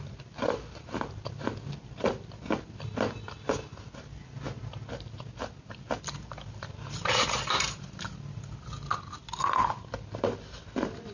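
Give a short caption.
Close-up biting and chewing of water-soaked terracotta clay pieces, which are very soft: a string of irregular crunches.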